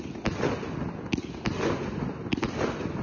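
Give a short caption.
A 160-shot compound firework cake firing a continuous barrage.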